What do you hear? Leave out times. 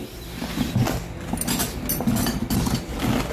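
Tools knocking and clinking as they are handled and packed into a fabric tool bag.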